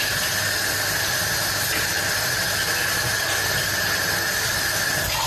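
Sliced peppers, onion and tomato sizzling in a stainless steel pan on an induction hob: a steady hiss, with a thin high tone underneath that stops about five seconds in.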